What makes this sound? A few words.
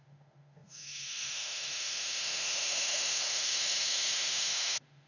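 steam wand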